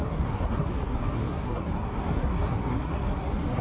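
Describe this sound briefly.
Steady wind and road rush from a vehicle travelling at about 70 km/h, with wind buffeting the microphone and a heavy low-end rumble.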